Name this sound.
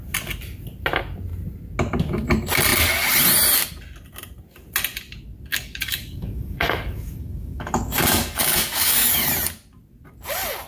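impact driver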